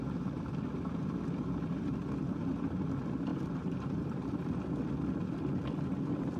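A steady, loud rumbling noise that starts a moment in, with a sharp click and a steady high tone starting just before the end.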